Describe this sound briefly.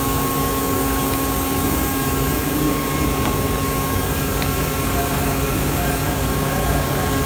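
Makino KE55 CNC vertical mill powered up and standing idle with no cutting: a steady hum with a held high whine and a lower drone over an even hiss.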